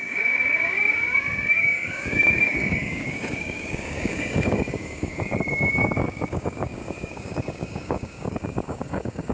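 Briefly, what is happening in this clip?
Raptor 1 electric skateboard's dual belt-driven motors whining and rising in pitch as it accelerates hard from a standstill at full throttle.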